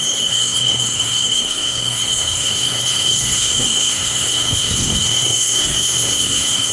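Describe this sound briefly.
Steady chorus of night insects, crickets, a constant high chirring. A few short, soft low rumbles and a couple of sharp ticks come through it.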